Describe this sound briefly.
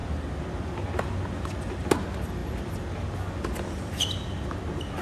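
Tennis rally on a hard court: sharp racket-on-ball strikes and softer knocks of bounces and the far player's shots.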